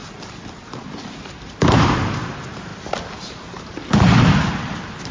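Two heavy thuds of bodies being thrown down onto the sports-hall mats in breakfalls, each with a long hall echo, the second the louder, with a small knock between them.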